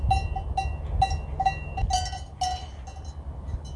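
Bells on a grazing flock of Valais Blacknose sheep clanking irregularly, two or three short rings a second, growing fainter near the end.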